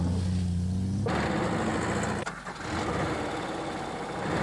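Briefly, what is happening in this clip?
A motor vehicle engine running with a steady low hum.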